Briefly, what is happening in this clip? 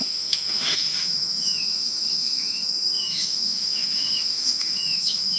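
Outdoor ambience of insects and birds: a steady high-pitched insect drone holding two pitches throughout, with many short bird chirps and calls scattered over it. A few sharp clicks break in now and then.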